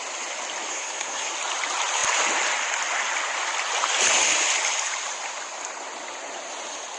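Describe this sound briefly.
Small ocean waves breaking and washing up a sandy beach.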